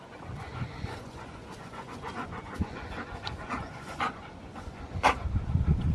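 Huskies panting close up while a handheld spray bottle squirts water at them, with a couple of short hissing spurts in the second half.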